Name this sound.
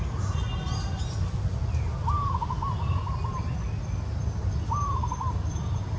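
bird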